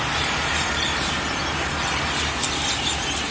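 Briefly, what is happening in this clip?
Steady outdoor background noise with a low hum, and faint bird chirps here and there.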